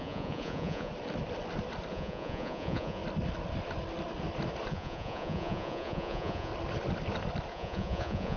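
Wind noise on an action camera's microphone while riding a mountain bike, with a steady rumble and irregular low knocks from the ride.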